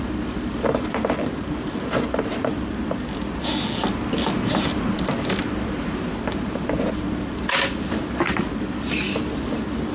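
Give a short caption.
Scattered clicks, taps and brief rustles of a leather welt strip and hand tools being handled on a lap board.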